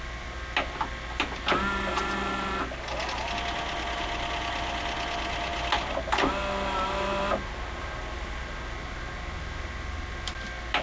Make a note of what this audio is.
Various mechanical clicks and whirrs from playing, rewinding VHS video tape player (2005). MiniDisc recorder with Sony ECM-DS70P.